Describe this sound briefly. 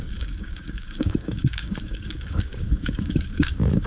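Underwater sound through an action camera's housing as a spearfisher swims: an irregular crackle of small knocks and clicks under a faint steady high tone.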